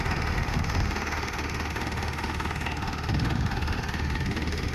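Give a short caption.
Standard 450 DI tractor's diesel engine running steadily.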